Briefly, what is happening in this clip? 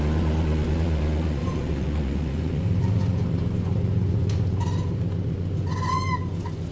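Nissan Titan pickup's V8 engine running at low speed as it slowly tows a boat trailer.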